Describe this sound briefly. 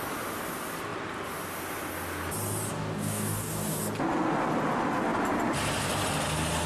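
Aerosol spray-paint can hissing in long bursts with short breaks, over a low hum of street traffic.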